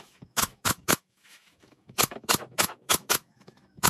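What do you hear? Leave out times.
Pneumatic brad nailer driving nails into a plywood panel: sharp shots, often several in quick succession.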